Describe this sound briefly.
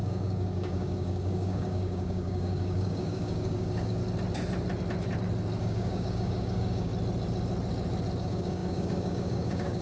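Pickup truck engine idling steadily as it slowly pulls the travel trailer, heard from the truck bed just behind the cab.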